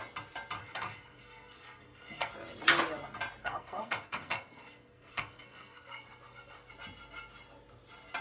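A spatula scraping and tapping against a non-stick frying pan as a thin film of oil is spread over it: a string of light clicks and scrapes, with a louder one about two and a half seconds in.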